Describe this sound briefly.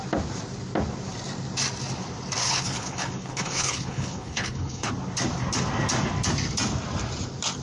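Shovels and hand tools knocking and scraping as concrete is mixed by hand on a building site.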